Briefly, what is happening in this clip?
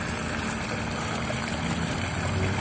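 Gentle, steady sloshing and lapping of pool water as a dog paddles across an inflatable above-ground pool, with a few faint splashes.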